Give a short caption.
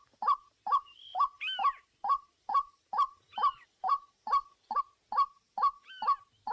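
Bird-lure recording of marsh rails calling together, white-breasted waterhen among them.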